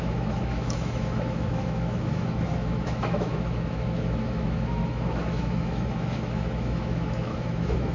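Steady low mechanical hum of a restaurant's ventilation, with a faint steady whine above it and a few faint clicks.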